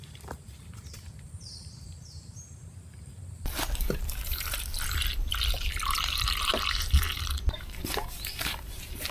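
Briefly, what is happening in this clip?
Liquid poured from a small plastic bottle into a cup of rubber latex on a rubber tree, splashing and dripping.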